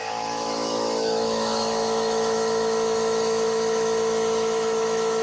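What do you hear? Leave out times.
Portable electric air compressor running and pumping up its tank.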